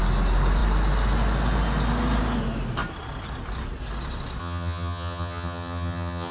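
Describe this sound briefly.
Diesel truck engine sound from a remote-controlled MAN 6x6 crane truck as it drives.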